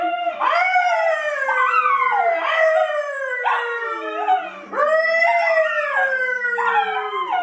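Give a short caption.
A small curly brown dog and a man howling together, a long string of high howls that each slide down in pitch.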